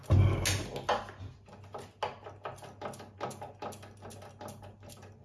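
Rapid, irregular clicking of a handheld spark gas lighter and the burner knob as a gas stove burner is lit and turned down to its lowest flame, with one louder thump under half a second in.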